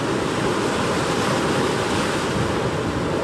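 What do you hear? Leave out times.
Ocean surf breaking and washing over rocks: a steady rush of white water that swells now and then as waves come in.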